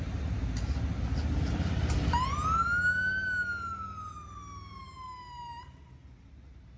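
A police siren gives one short wail: the pitch rises quickly, falls off slowly over about two seconds, then cuts off suddenly. Under it, and louder at first, is a low engine rumble from the slow-moving escort and float vehicles.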